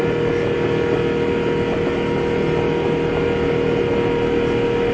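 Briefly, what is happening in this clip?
Steady droning hum of an Airbus A380 in its climb after takeoff, heard as cabin noise.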